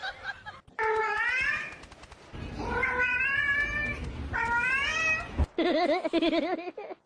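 A grey cat meowing three times in long, drawn-out meows that rise and then fall, begging for a piece of shrimp held above it. Near the end a lower, wavering cry follows.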